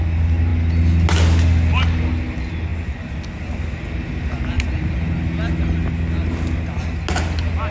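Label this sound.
catcher's mitt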